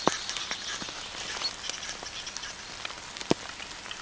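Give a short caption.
Western capercaillie lek: a displaying male's scattered sharp clicks, with two loud single clicks late on, over a faint scratchy high hiss.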